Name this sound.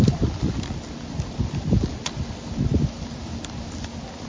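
handling noise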